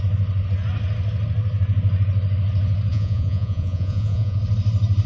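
Diesel-electric locomotive engine running with a steady, low, fast-pulsing throb as the train moves off slowly.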